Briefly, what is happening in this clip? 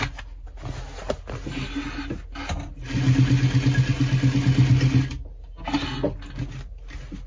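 Industrial sewing machine stitching in short runs.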